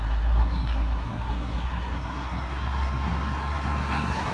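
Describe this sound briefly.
Outdoor street ambience: a steady low rumble of wind and distant traffic.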